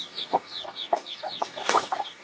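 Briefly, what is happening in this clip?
Chicks peeping without pause in rapid, high, falling chirps.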